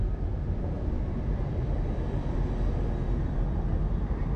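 Steady city street traffic noise: a low rumble with a city bus running close by.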